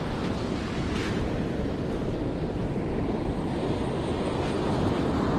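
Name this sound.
surf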